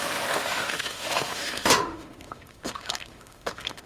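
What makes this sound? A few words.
pouring water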